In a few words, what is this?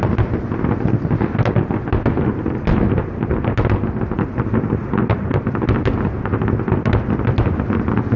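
fireworks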